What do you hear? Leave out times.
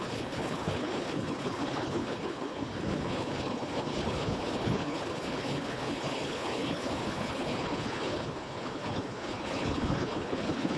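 Ontario Southland Railway FP9u diesel locomotives hauling a freight train past, a steady rumble of engines and rolling cars.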